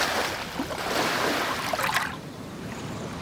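Surf washing up a sandy beach, a steady hiss of breaking water that drops away about two seconds in, leaving a quieter outdoor background.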